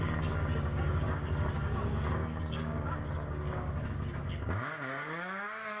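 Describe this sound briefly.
Race car engine running steadily.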